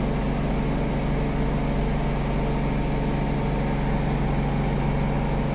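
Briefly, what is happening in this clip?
Siemens C651 train car standing at a station with its doors open: a steady hum from its onboard equipment, with several low tones held throughout.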